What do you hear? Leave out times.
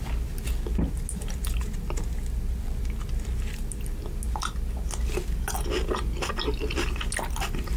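Wet squelching and dripping as saucy shrimp are handled with gloved hands in a glass dish of seafood-boil butter sauce, with a metal spoon scraping and clinking against the glass. Many short clicks and crackles run over a steady low hum.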